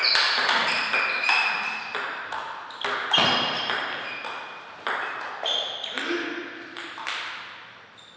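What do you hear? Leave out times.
Table tennis ball in play: rapid series of sharp clicks as the ball is hit by the bats and bounces on the table during rallies, with short pauses between points.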